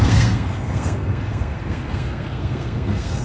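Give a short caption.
Freight train rolling past: a steady low rumble of the cars on the rails, with a few brief high-pitched squeals from the wheels.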